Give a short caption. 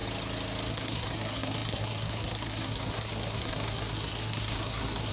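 Drain jetter's engine running steadily.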